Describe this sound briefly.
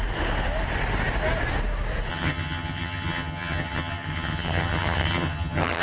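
Light aircraft's engine and slipstream wind in the cabin of a jump plane with the door open: a steady, loud drone.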